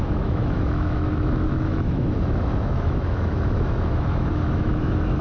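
Yamaha sport motorcycle running steadily at cruising speed on the open road, its engine note mixed with heavy wind rush over the rider's microphone.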